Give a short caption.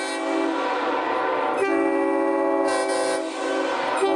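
General Electric five-tone air horn sounding a loud, sustained chord of several tones from an approaching vehicle.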